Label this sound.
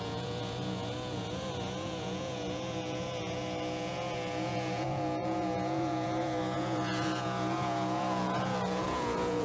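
pickup truck engine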